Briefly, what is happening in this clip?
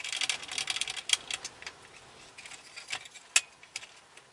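Plastic housing of a Mr. Heater Buddy propane heater being fitted back together by hand, with a hand screwdriver turning its screws: irregular clicks, knocks and rattles of plastic and tools.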